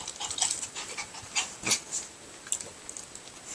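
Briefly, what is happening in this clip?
Dog panting in short, irregular breaths.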